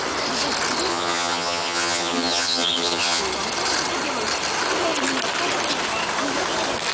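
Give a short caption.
Birds calling: a dove cooing in repeated low calls, with higher chirping of small birds.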